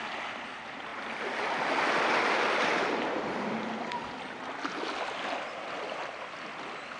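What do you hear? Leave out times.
Surf washing onto a beach: a steady hiss of water with two waves swelling and breaking.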